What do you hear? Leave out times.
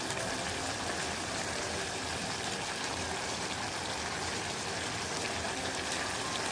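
Meat and vegetable stew sizzling steadily in a steel pot over low heat, with a couple of light knocks of a cooking utensil against the pot.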